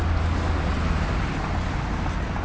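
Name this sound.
jet airliner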